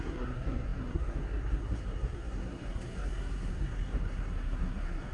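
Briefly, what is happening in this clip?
Road traffic on a city avenue: a steady low rumble of cars passing.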